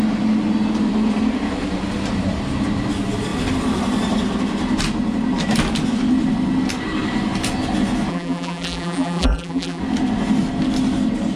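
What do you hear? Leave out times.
Inside a moving regional electric-multiple-unit-style passenger train: a steady rumble and hum of the train running.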